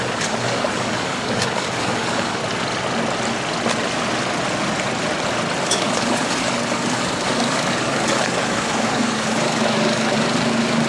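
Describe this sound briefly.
A boat's motor running steadily with a low hum.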